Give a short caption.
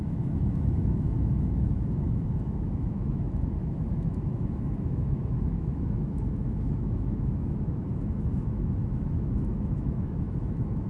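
Steady cabin noise inside a Boeing 737-800 on final approach with flaps extended: a low, even rumble of the engines and rushing air, with a faint steady whine above it.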